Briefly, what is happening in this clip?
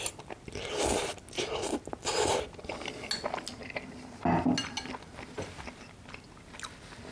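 Close-miked mouth sounds of eating instant ramen noodles with chopsticks.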